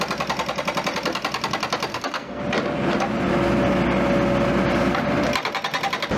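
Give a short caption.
Heavy diesel construction machinery running at a work site.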